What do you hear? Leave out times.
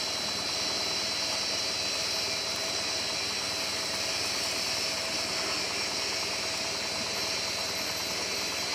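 FTPE-1200 bubble film machine running steadily: a continuous mechanical hum and hiss with a steady high whine.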